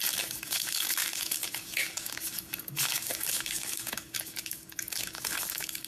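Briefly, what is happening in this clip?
A silver foil trading card pack wrapper being torn open and crinkled by hand.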